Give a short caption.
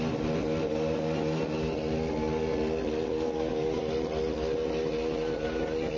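Motorcycle engine held at high revs in a steady, slightly wavering note during a rear-tyre burnout.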